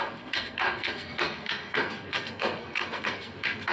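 Footsteps of sandals slapping on stone stair steps: a quick, even run of sharp slaps, about three or four a second, as people climb the stairs.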